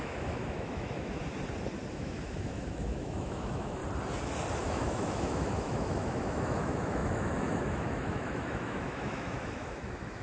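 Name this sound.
ocean surf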